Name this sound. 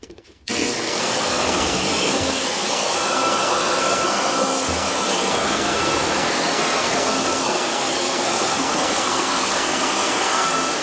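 leaf blower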